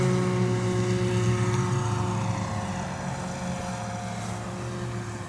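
Radio-controlled model Piper Cub's motor and propeller running at high throttle as the plane lifts off and climbs away, a steady drone that slowly fades with distance. The pilot finds it short of power on the climb.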